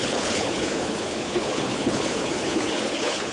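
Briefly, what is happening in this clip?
Wind and choppy sea water rushing past a sailing yacht under way, a steady rushing wash with wind buffeting the microphone.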